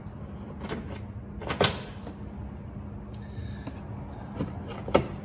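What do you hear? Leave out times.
Plastic push-pin clips snapping into the plastic radiator core support cover as they are pressed home by hand. The sound is a few sharp clicks and knocks on the plastic.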